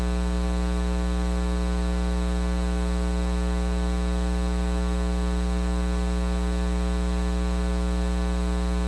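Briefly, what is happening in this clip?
Loud, steady electrical mains hum with a buzzy edge and a faint hiss, unchanging throughout; no voice is heard above it.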